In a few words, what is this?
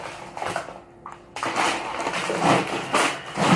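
plastic bag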